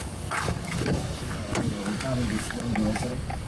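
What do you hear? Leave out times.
Driver's door of a 2017 GMC Acadia being opened.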